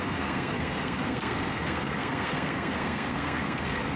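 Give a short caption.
Paper bag making machine running at production speed, about 120 bags a minute, with a steady dense mechanical clatter.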